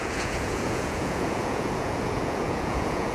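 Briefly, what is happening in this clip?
Ocean surf washing onto the beach, with wind rumbling on the microphone.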